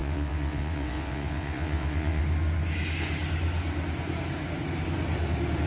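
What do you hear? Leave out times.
Locomotive-hauled passenger train moving slowly along the platform: a steady low rumble that swells and eases.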